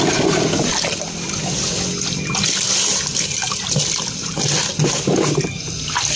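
Muddy water sloshing and splashing in repeated surges as a plastic toy dump truck is pushed back and forth through it, washing sand out of its bed.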